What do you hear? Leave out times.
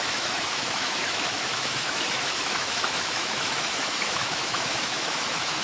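Waterfall: a steady, unchanging rush of falling water with a bright hiss.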